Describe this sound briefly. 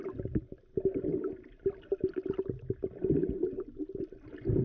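Water gurgling and sloshing, heard muffled through a GoPro Hero 9 held underwater, in uneven surges over a steady low hum.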